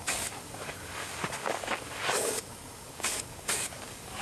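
Aerosol spray-paint can hissing in about four short bursts as paint is sprayed.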